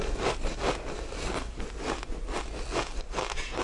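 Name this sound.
ice chewing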